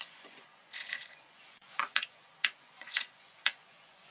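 Metal spoon stirring a thick flour-and-water paste in a small steel bowl. Short wet squelching strokes and light clinks of the spoon against the bowl come at irregular moments, about once a second.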